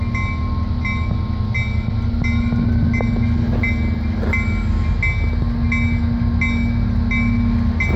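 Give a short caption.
An EMD SD40-2 diesel-electric locomotive's two-stroke 16-cylinder engine running with a steady low rumble as the locomotive rolls slowly along.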